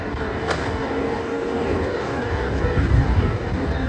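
The dual 800 W motors of a KuKirin G1 Pro electric scooter whine steadily, the pitch rising slowly as it picks up speed, over a growing rumble of wind and tyres. There is a short click about a second in.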